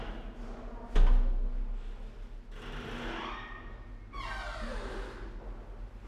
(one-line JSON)
{"title": "train station, Maribor - toilet doors, the gents", "date": "2014-06-20 19:19:00", "description": "public toilet ambience", "latitude": "46.56", "longitude": "15.66", "altitude": "271", "timezone": "Europe/Ljubljana"}